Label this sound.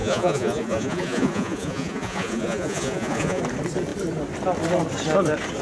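crowd chatter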